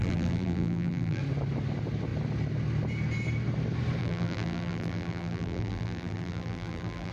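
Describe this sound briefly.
A motor engine running steadily amid street noise.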